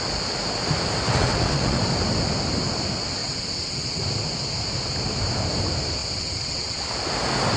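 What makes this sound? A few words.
sea waves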